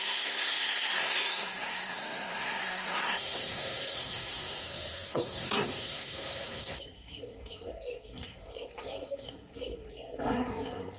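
Combination jointer-planer woodworking machine running with a steady motor hum, dropping off about one and a half seconds in. Later, two sharp wooden knocks half a second apart as planed boards are set on a wooden bench, followed by a faint high chirping that repeats about three times a second.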